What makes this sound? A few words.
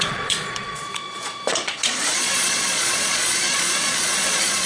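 toy motor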